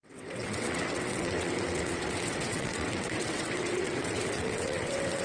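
Heavy rain pouring onto a wet paved terrace: a dense, steady hiss dotted with many small drop impacts, starting suddenly about half a second in.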